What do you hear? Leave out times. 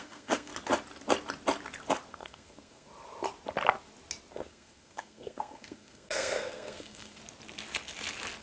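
Crunching and chewing of crispy-coated fried chicken drumsticks, bite after bite.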